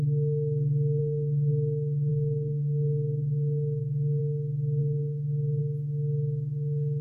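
Large Japanese standing temple bell ringing on after a strike: a deep, low hum with a higher tone above it that pulses a little under twice a second as it slowly fades.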